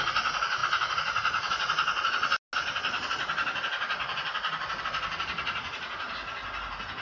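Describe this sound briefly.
Steam-locomotive sound from the Zimo MS450R sound decoder in a Hornby OO-gauge A3 Pacific model, played through its small 28 mm speaker as the model runs: continuous steam chuffing, thin with little bass.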